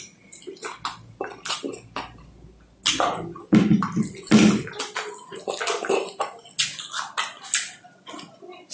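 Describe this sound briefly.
Eating sounds: wet chewing and smacking of the mouth on boiled pork and rice eaten by hand, heard as a run of irregular short clicks and smacks.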